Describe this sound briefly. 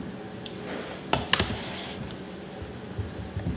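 A wooden wire soap cutter and soap being handled on its plastic board: a few light knocks and clicks.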